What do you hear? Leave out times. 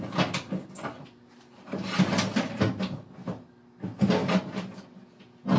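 Someone rummaging through tool drawers: drawers opening and closing, with tools and parts clattering in several bursts separated by short pauses.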